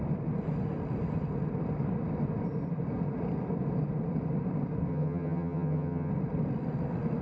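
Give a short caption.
Steady rush of wind on the microphone of a bicycle-mounted action camera while riding, mixed with road noise.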